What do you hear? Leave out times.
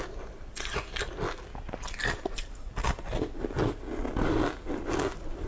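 Close, crisp crunching and crackling of a crumbly frozen green food being bitten and chewed, a dense run of irregular crunches with no pause.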